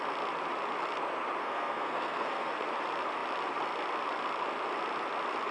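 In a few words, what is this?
background noise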